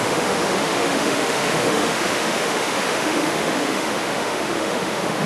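Steady outdoor background noise, an even rushing hiss with no distinct calls or knocks.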